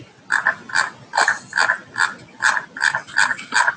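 Computer keyboard keys pressed one at a time at an even pace, about two to three clicks a second, faint over the call audio.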